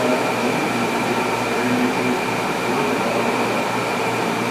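Steady machine hum and hiss with a faint high whine, the constant running noise of an indoor fish-tank room's equipment.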